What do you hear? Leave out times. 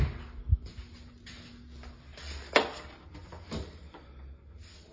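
Footsteps and phone handling noise.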